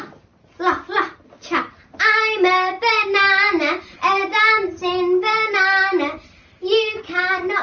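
A young girl singing unaccompanied: a few short, clipped syllables, then from about one and a half seconds in long held notes with a wobbling pitch, a brief pause, and more singing near the end.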